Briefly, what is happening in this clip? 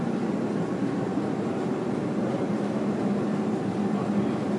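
Komori Lithrone LS 529+C sheetfed offset printing press, five colour units and a coater, running: a steady mechanical whir with a constant hum.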